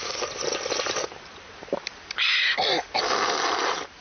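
Slurping of broth from a coconut-shell bowl: a long slurp at the start, then two more shorter slurps in the second half.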